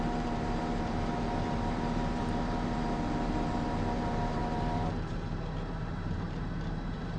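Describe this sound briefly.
Engine of a truck-mounted crane running steadily while it lifts a crawler tractor and lowers it onto a truck. Its pitch and loudness jump several times where the footage is cut together.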